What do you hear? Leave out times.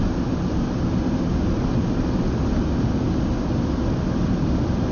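Road and engine noise inside a moving car's cabin.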